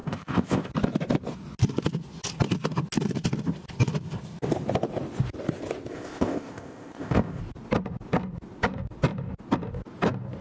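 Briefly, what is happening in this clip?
Plastic and cardboard storage items and packaging being handled and set in place: a busy run of clicks, taps and light knocks, with a few short stretches of rustling and scraping.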